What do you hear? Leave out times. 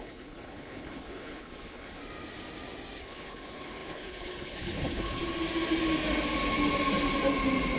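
BART Fleet of the Future six-car train with IEC Holden traction motors pulling into a station platform and braking to a stop.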